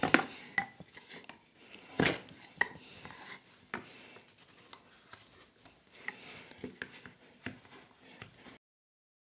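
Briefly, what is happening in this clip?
Thin wooden lattice bars clicking and knocking against each other as they are handled on a workbench.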